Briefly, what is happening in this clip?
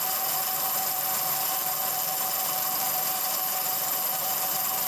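Home-movie film projector running steadily: a constant mechanical whir with a high-pitched whine.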